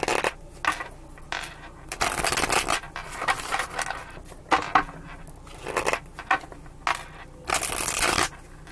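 A deck of tarot cards being shuffled by hand: papery riffling bursts, the longest about two and a half seconds in and near the end, with a couple of sharp card clicks in between.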